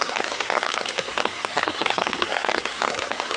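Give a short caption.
Steady rain: a dense, even patter of many small drops.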